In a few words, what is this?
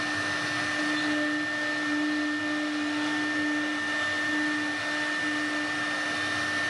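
CNC router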